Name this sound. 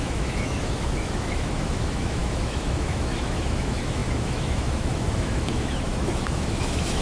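outdoor ambience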